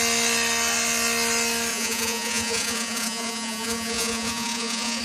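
Chainsaw revved up to full throttle at the start and held there at a steady high pitch, dipping briefly about three and a half seconds in.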